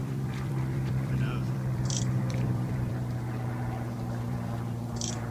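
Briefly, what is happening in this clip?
A steady low mechanical hum throughout.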